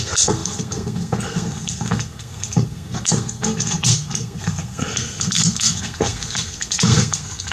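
Hard plastic parts of a Takara Tomy Masterpiece MP-17 Prowl Transformers figure clicking and clacking under the fingers as its panels are worked during transformation: irregular light clicks, a few louder ones near the end.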